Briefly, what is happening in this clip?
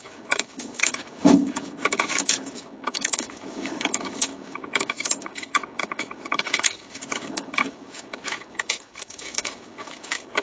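Weeding hook picking and peeling cut heat-transfer vinyl from its clear plastic carrier sheet: a faint, irregular run of small clicks, scratches and crinkles as the waste pieces are lifted off.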